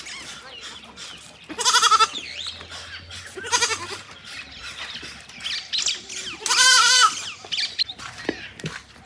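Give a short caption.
A herd of domestic goats bleating.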